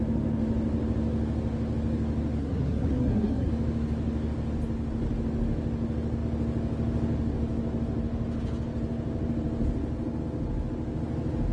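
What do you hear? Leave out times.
Mercedes-Benz Citaro G articulated bus's OM 906 hLA six-cylinder diesel heard from inside the bus while driving, a steady engine hum.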